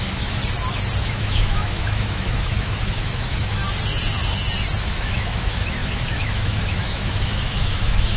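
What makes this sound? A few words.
birds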